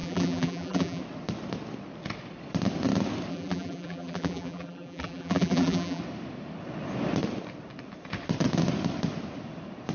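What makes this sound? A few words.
fireworks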